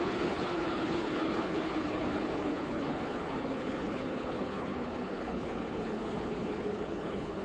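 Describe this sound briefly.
Metro train slowing as it pulls into a station, heard from inside the car: the wheels rumble while a motor whine falls steadily in pitch, and the noise eases as the train slows.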